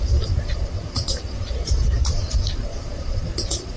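Irregular keystrokes and clicks on a computer keyboard and mouse, a few sharp taps at a time, as a time is typed into a field. A faint low rumble lies underneath.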